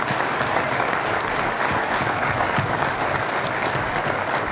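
Audience applauding: many hands clapping together steadily.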